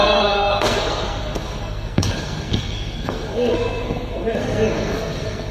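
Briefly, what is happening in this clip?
Badminton rally: irregular sharp clicks of rackets striking the shuttlecock, mixed with thuds of players' footsteps on the court floor.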